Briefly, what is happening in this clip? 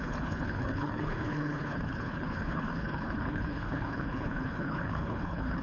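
Several car engines running at once over a steady din, their pitches rising and falling as they rev and ease off.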